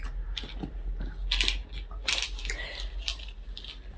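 Something being handled at close range: several short, sharp clicks and crinkles at irregular intervals, over a steady low hum.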